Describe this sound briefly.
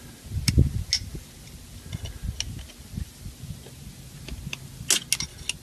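Small metal clicks and clinks of hands and a tool working at the snap ring on a John Deere 6400's rear PTO shaft, mixed with rustling handling noise.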